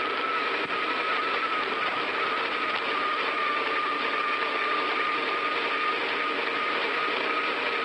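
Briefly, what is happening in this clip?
Steady whirring of a bicycle being ridden.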